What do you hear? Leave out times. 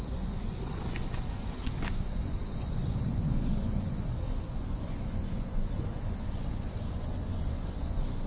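Steady, high-pitched chorus of insects shrilling without a break, over a low rumble.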